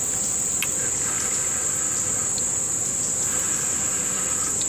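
Steady high-pitched chorus of summer insects, one unbroken shrill band, with a single light click about a second in.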